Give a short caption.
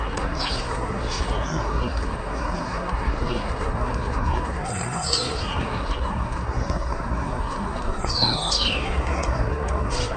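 Wild birds chirping and calling in short, scattered notes over a steady low background rumble.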